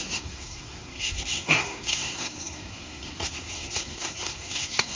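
Light rustling and scraping of grass and dry leaves, in short irregular strokes, with a brief sound falling in pitch about one and a half seconds in.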